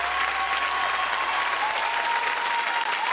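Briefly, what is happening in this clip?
Large arena audience applauding, dense continuous clapping with cheers and whoops rising over it.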